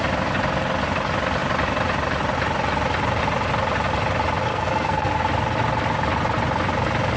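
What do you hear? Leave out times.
Scania 113M fire engine's 11-litre straight-six diesel idling steadily.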